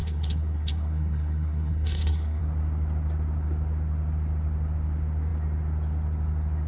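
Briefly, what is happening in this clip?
A steady low mechanical hum.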